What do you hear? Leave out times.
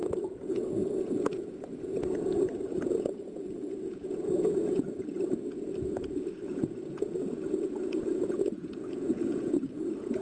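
Underwater sound picked up by a camera while snorkeling over a coral reef: a muffled, swelling rush of water with many scattered clicks and crackles.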